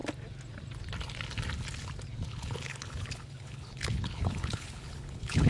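Wet mud and water being stirred and splashed, with trickling and scattered small knocks, and a louder slosh about five seconds in.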